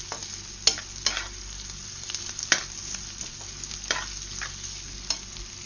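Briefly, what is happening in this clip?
Sliced onions and green chillies sizzling in hot oil in a frying pan, stirred with a metal spoon that scrapes and strikes the pan in several sharp clinks.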